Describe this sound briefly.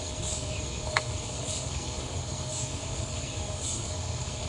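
Insects calling.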